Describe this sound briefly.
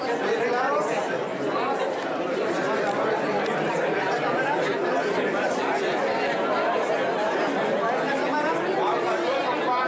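Steady hubbub of a crowd, many people talking at once with no single voice standing out.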